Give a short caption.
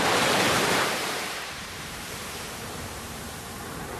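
Small waves breaking and washing up on a sandy beach: two swells of surf.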